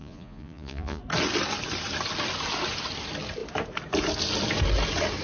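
Water sloshing and pouring from a bucket on a rope, hauled up from the sea and emptied over a yacht's deck to wash it down. It starts about a second in, with a heavy thump about four and a half seconds in.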